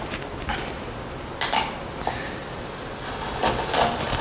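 Gaffer tape being handled and pulled at a tape dispenser: a few short, separate crackles and snaps, the sharpest near the end.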